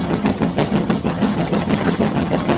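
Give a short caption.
LMS Black Five No. 45379, a two-cylinder 4-6-0 steam locomotive, working steadily under way: a fast, even stream of exhaust beats over a steady hum.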